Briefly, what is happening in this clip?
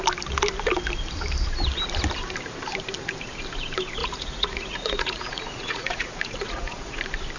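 Water lapping and trickling with many small irregular splashes, and brief low rumbles now and then.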